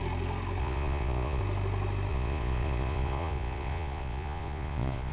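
JCB backhoe loader's diesel engine running steadily with a strong low hum while the front loader bucket works the soil.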